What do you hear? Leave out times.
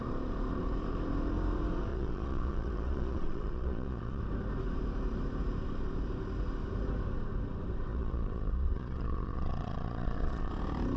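Four-stroke single-cylinder dirt bike engine running along a trail, its pitch rising and falling several times as the throttle opens and closes.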